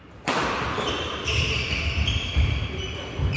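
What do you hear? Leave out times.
Badminton rally on a wooden indoor court.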